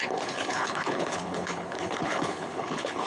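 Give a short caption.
Hands handling a cardboard doll box and its packaging: scattered light taps and clicks.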